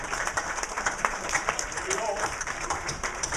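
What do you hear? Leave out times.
Audience applauding: a dense, steady patter of hand claps, with brief voices heard over it.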